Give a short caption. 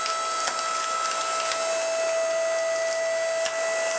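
Electric log splitter's motor and hydraulic pump running with a steady whine as the wedge works on a shoe.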